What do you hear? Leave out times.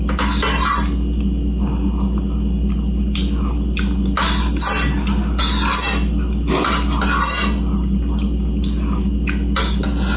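Metal spoon clinking and scraping against a stainless steel pot of broth in scattered, irregular strokes, over a steady low hum.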